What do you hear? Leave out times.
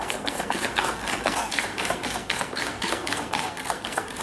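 Wire whisk beating thick, cold-set custard in a stainless steel bowl: fast, rhythmic clicking of the wires against the metal, stopping briefly a few times. The beating breaks up custard that set firm as it cooled into a smooth pouring consistency.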